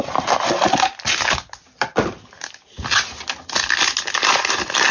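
Trading-card packs in crinkly wrappers rustling as they are pulled from a Panini Prizm blaster box, then, after a short lull, a pack wrapper crinkling as it is cut open with scissors.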